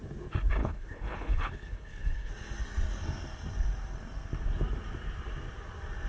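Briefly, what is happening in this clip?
Wind buffeting the camera microphone as a low rumble, with people talking in the background and a few knocks from handling.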